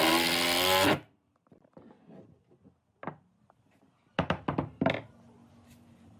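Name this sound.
drill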